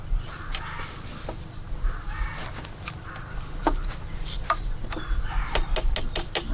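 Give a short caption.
Green bamboo poles being handled and fitted together.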